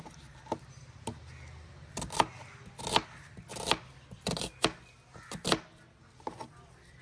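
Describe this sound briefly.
A wide-bladed kitchen knife chopping an onion finely on a plastic cutting board.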